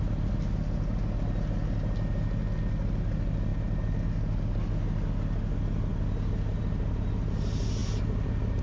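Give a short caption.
Small boat's engine running steadily, a constant low drone.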